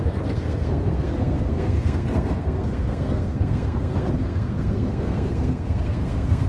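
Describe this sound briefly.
Freight train of boxcars rolling past at a steady speed: a continuous rumble of car wheels on the rails, with steady clickety-clack over the rail joints.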